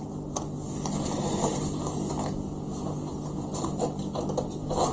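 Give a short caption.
Hobby knife point scratching and picking at a thin laser-cut wooden deck sheet, working loose the last bits still holding the cut-out pieces in place.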